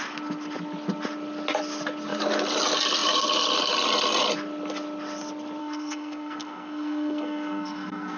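Water from a kitchen sink tap running into a small stainless steel dog bowl, a steady hissing splash for about two seconds that cuts off when the tap is shut. A single sharp knock comes just before the water starts.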